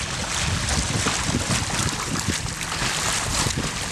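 Wind buffeting the microphone in a steady low rumble with irregular gusts, over water rushing and splashing along the hulls and outrigger float of a sailing catamaran under way.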